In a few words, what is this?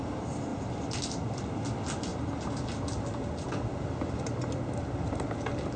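squirrel claws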